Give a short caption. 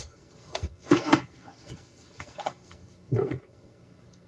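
Terry-cloth towel wiping a plastic toaster and a wet, soapy countertop: irregular rubbing and scuffing with scattered light bumps as the toaster and hand knock on the counter.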